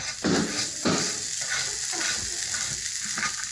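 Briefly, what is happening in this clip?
Hot electric waffle iron sizzling.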